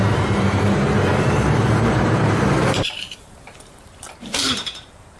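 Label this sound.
drone, slap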